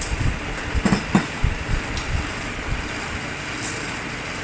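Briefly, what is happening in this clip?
Chewing and eating sounds with a few soft low knocks, over a steady rushing hiss.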